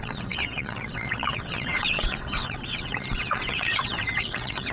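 A crowd of young chickens peeping and cheeping without a break, with a few sharp taps as their beaks peck at food held against the wire.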